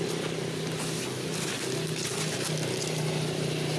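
A motor engine running steadily with a low, even drone, with a few faint clicks over it.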